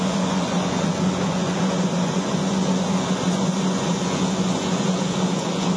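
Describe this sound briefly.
Kubota combine harvester running with a steady drone as it cuts through standing maize stalks.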